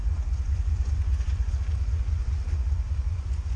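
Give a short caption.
Low, steady rumble of the 2014 Ford SVT Raptor's 6.2-litre V8 idling, heard from behind the truck near the exhaust.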